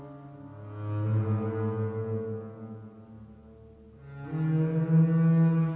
Michele Spanghero and Patrick McGinley play a double bass in an abandoned nuclear missile bunker in eastern Latvia.
22 October 2008, 00:58